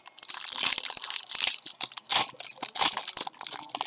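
Foil wrapper of a 2015 Bowman Draft Jumbo pack of baseball cards crinkling and tearing as it is gripped and ripped open by hand, a continuous crackle with sharper crunches throughout.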